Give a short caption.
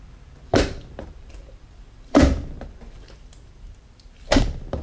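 Hands squishing and pressing green pudding water slime, making irregular wet clicks and pops.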